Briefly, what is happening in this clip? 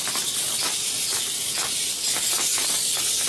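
Small hobby servos of a three-servo 3D-printed hexapod robot whirring as it walks, its legs making many quick clicks and taps on the hard board, over a steady high hiss.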